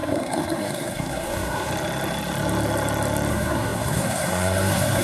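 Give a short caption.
Model steam engine running with a hiss, its speed rising and falling several times.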